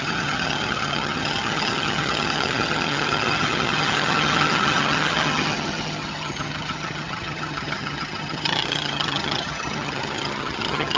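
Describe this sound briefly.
Kubota M6040SU tractor's diesel engine running steadily while it pulls a trailer laden with rice sacks through mud.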